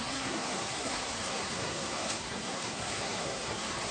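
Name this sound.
background noise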